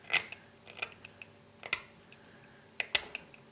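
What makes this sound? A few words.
carving knife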